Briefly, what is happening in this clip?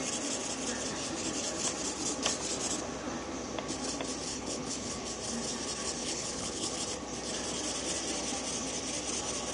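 Felt-tip marker scribbling rapidly back and forth on paper, colouring in an area in quick scratchy strokes, with a couple of short pauses.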